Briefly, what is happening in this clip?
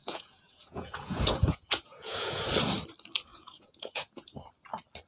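Mouth sounds of people eating rice and chicken curry by hand.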